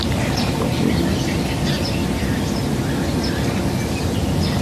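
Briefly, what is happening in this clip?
Birds chirping and calling here and there over a steady low background noise, with a few faint ticks.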